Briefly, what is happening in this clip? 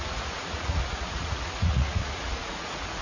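Rainbow Falls, a thin mountain waterfall, spilling onto rock and into a pool: a steady, even rushing hiss. Irregular low rumbles come through it now and then.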